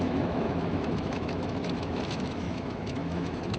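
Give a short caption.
Strong wind from a nearby tornado, a steady rushing noise.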